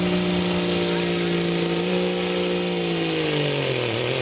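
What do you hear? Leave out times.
Turbocharged diesel engine of a competition pulling truck at full throttle under load, dragging the sled.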